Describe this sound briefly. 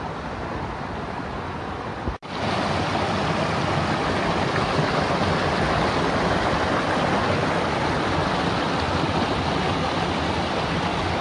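Mountain stream rushing and splashing over rocks, a steady wash of water.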